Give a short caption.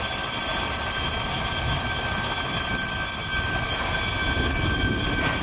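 Loud continuous electric bell ringing steadily.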